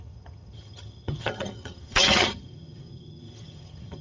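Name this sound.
clatter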